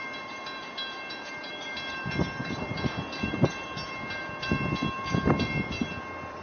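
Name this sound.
crossing bell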